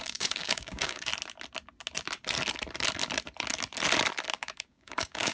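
Clear plastic bag of a sealed whale squishy crinkling as hands handle it and squeeze the toy through it, crackling almost without a break for about five seconds before thinning to a few faint rustles near the end.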